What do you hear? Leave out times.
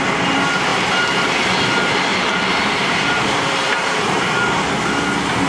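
Diesel engines of heavy earthmoving machines (excavators, a dump truck, a road roller) running.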